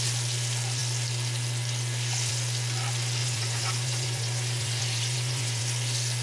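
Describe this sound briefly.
Breaded fish fillets sizzling steadily in hot grapeseed oil in a cast-iron skillet, with a few faint clicks of metal tongs as the pieces are turned. A steady low hum runs underneath.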